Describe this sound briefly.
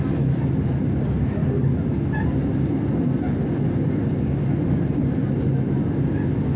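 Passenger train running at speed, heard from inside a carriage: a steady rumble of wheels and running gear.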